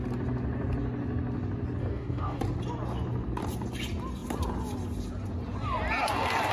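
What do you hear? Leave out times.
Tennis ball struck by rackets in a doubles rally.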